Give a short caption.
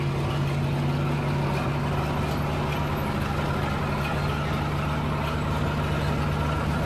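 Gasoline engine of a vintage Lombard log hauler running.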